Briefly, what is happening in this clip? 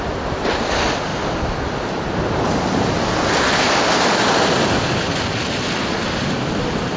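Storm waves breaking against a promenade sea wall under a continuous roar of surf.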